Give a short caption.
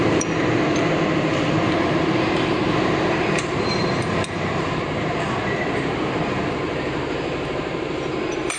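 Metal clinks of aluminium mould plates being handled on a popcorn cup filling machine during a mould change: a few sharp clinks and knocks over a steady machine hum.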